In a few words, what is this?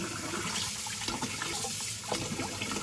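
water tap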